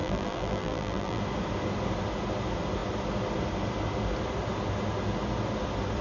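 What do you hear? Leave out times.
Steady mechanical hum and hiss.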